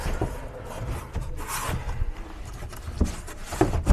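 A thin 5 mm plywood template rubbing and scraping as it is shifted and pressed against a plywood-lined van wall to test its curved edge for fit. There is a brief louder scrape a little under two seconds in and a couple of light knocks near the end.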